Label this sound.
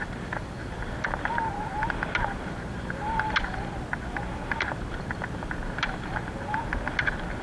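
ski poles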